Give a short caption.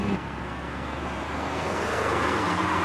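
Sports-car engines accelerating hard away one after another, the revs climbing and dropping back at each upshift.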